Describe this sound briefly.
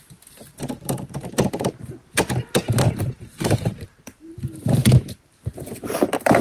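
Flexible heater hose and gear being handled in a plastic storage tote: irregular rustling and crinkling with scattered knocks and thumps.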